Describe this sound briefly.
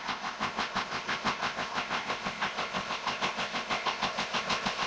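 BR Ivatt Class 2MT 2-6-2 tank locomotive working under steam.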